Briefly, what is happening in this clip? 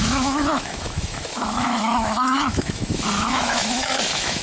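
German Spitz (Mittelspitz) dogs play-fighting, with a run of four drawn-out, wavering growls.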